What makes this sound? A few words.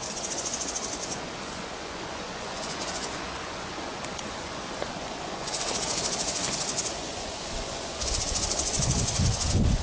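insect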